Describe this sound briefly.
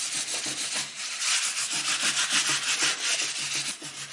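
Cloth and a round wax brush rubbing black wax over a chalk-painted wooden tabletop.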